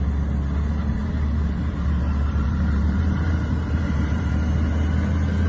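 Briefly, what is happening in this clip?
Truck-mounted Tebbe manure spreader at work: a steady, low engine drone under load with the spreader mechanism running.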